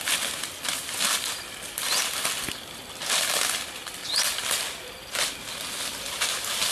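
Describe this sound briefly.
Footsteps through dry leaves and undergrowth.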